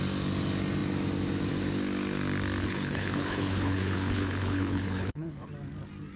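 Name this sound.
quad bike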